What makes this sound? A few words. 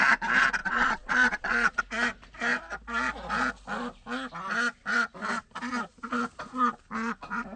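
duck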